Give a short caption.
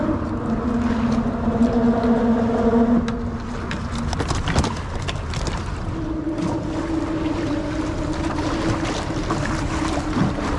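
Steady droning hum of a boat motor over wind and water noise.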